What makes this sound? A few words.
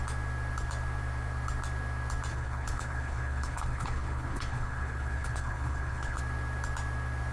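computer mouse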